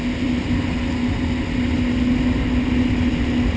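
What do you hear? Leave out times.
Jet ski engine running steadily at speed over the rush of water.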